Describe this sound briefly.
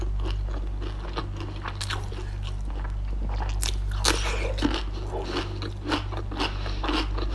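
Close-miked crunching and chewing as a person eats, with crisp bites into raw green vegetable.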